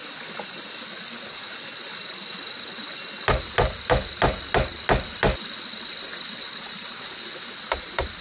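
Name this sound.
tool strikes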